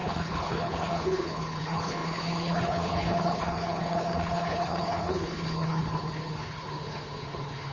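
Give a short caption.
Turbocharged BMW M42 four-cylinder in an E30, run at full throttle on a chassis dyno.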